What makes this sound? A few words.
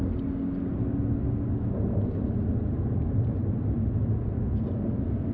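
motor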